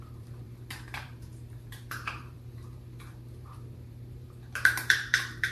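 Light clicks and taps of a spoon against a dish while spooning vegan egg into the jalapeno mayo: a few faint ones early, then a quick run of five or six sharper taps near the end.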